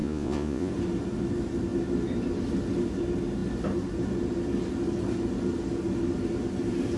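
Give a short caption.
Steady roar of a commercial wok range's gas burner and the kitchen exhaust hood, with a few sharp metal clanks from the wok and utensils.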